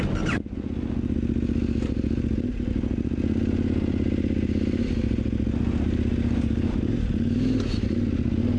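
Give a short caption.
Motorcycle engine running steadily at low speed.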